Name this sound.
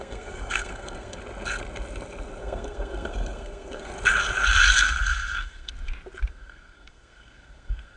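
skateboard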